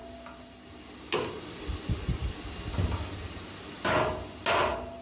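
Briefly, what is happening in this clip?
Hammer blows on a steel suspension bracket, each strike ringing briefly.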